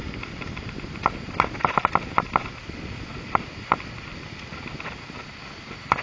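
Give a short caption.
Mongoose Salvo Comp full-suspension mountain bike riding over a bumpy sand-and-dirt trail.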